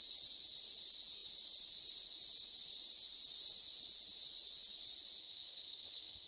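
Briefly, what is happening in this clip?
Steady, high-pitched insect chorus that does not rise, fall or break; no koala calls are heard.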